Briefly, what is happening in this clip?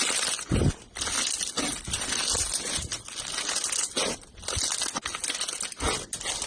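Bead-textured slime being kneaded and squeezed by hand: dense crackling and crunching of many tiny pops.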